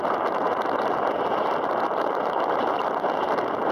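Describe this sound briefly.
Wind buffeting the microphone over choppy sea water washing against a kayak: a steady rushing noise.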